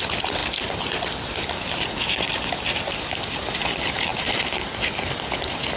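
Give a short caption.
Dogs' claws clicking and tapping on a hard floor as they shift about.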